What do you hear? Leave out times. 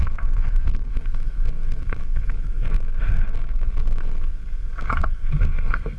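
Steady low rumble of wind and movement noise on a body-worn GoPro's microphone, with scattered clicks and scrapes of boots and trekking poles on snowy rock.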